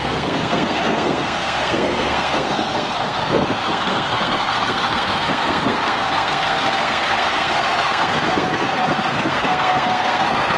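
International medium-duty truck engine idling steadily.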